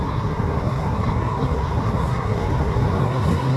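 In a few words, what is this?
bus engine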